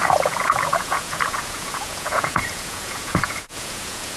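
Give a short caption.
Underwater ambience picked up by a camera in its waterproof housing: a steady faint hiss with scattered clicks, crackles and a few sharp ticks.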